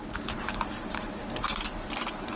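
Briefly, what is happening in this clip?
Small sharp clicks and scrapes of a precision screwdriver on a Sony cassette Walkman's casing as the case is being opened.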